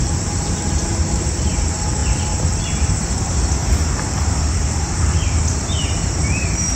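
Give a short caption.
Steady high-pitched chorus of crickets and other insects in a late-summer field, over a low rumble.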